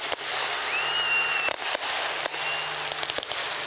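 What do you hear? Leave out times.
Aerial fireworks going off in a dense, continuous run of bangs and crackling as shells burst one after another.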